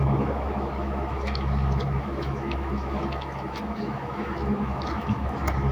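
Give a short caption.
Wet squelching and squishing of a bare hand kneading small anchovies into a thick, wet masala paste in a steel bowl, with small clicks scattered through. A steady low hum runs underneath.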